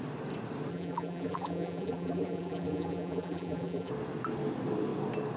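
Brewed coffee trickling and dripping into a cup as an Aeropress plunger is pressed down slowly and steadily, forcing it through the paper filter, over a faint steady hum.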